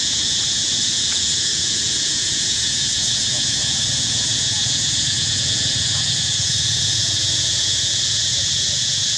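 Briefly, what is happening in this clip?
Steady, high-pitched chorus of insects, unchanging throughout.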